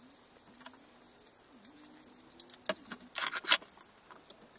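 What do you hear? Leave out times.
Scattered light clicks, taps and rattles of handling: the wooden lamp and its power cord, plug and inline switch being moved about on a workbench.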